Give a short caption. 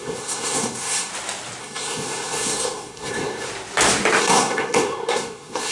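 Comb tool scraping and rasping irregularly through thick wet artex texture on a wall.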